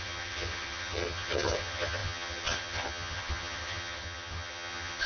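Blue silicone stretch lid being peeled off a glass bowl, with light crinkling handling noise and a few sharp clicks, ending in a short ringing clink of glass a little after five seconds in.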